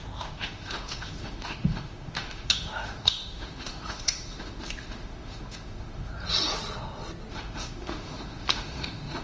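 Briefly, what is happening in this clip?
Close-up eating sounds of a cooked lobster picked apart by hand: irregular sharp clicks and crackles of shell and meat being pulled.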